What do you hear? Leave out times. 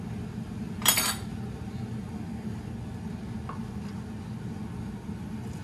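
Dishes and kitchen utensils clinking and knocking now and then over a steady low hum.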